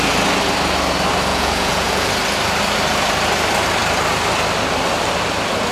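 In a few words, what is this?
aircraft engine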